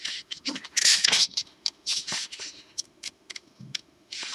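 Pages of a small paperback booklet being leafed through by hand: a string of quick, irregular paper rustles and flicks.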